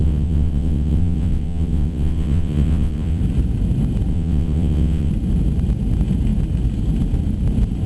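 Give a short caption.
Steady low rumble of Pratt & Whitney JT8D engine and airflow noise inside the passenger cabin of a Boeing 737-200 Advanced jetliner in flight.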